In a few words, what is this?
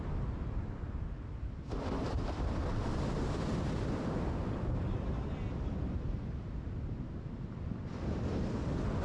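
surf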